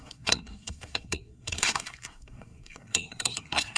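Clicks and knocks of a fish stringer line and a redfish being handled against a kayak's hull, with a short high squeak about three seconds in.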